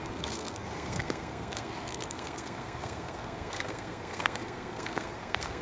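Footsteps on loose gravel, an irregular series of short crunches over a steady outdoor background hiss.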